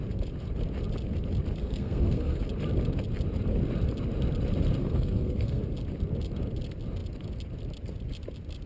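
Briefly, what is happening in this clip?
Wind rumbling on the microphone of a camera carried by someone jogging, with faint footsteps on a gravel track.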